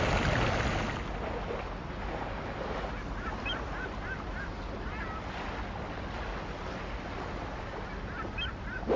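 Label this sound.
water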